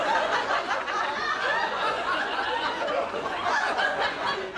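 Studio audience laughing, many voices together, dying away near the end.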